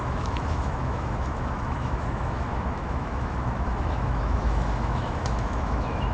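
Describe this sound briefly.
Park ambience: a steady low rumble of distant city traffic.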